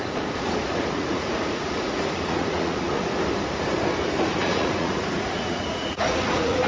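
R62A New York City subway train pulling out of the station, a steady rumble and rattle of wheels on the rails. About five and a half seconds in, the sound breaks off abruptly and is followed by a steady whine.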